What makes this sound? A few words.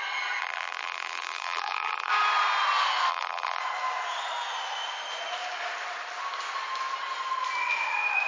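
crowd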